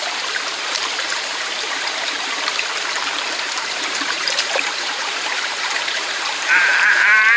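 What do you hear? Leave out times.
Shallow mountain stream running steadily over rocks.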